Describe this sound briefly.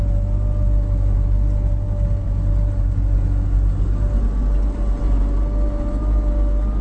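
Belarus MTZ-95 tractor's diesel engine running steadily while pulling a harrow, heard from inside the cab.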